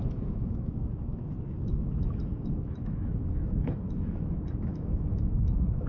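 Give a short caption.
Wind buffeting the microphone on a boat, a low rumble throughout.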